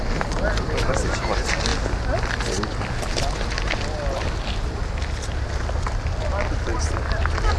Montreal: Mount Royal (walk to Colline de la Croix) - Mount Royal (walk to Colline de la Croix)
equipment used: Homemade binaural headphones + Sony minidisc recorder
A short walk up to Colline de la Croix, along a path adjacent to a transmitter tower to the summit near the cross